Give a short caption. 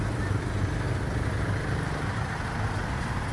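Baht bus (songthaew pickup) running in slow city traffic, heard from its open rear passenger bed.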